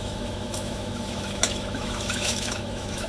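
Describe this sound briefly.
Clothes being rinsed by hand in a plastic tub: water splashing, trickling and dripping as wet garments are dunked and lifted out, with a few sharp knocks. A steady low hum runs underneath.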